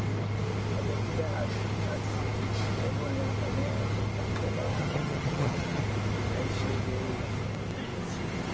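Steady low drone inside the cabin of a Boeing 777-200 taxiing on the ground after landing: engine and air-conditioning hum. Faint passenger chatter underneath.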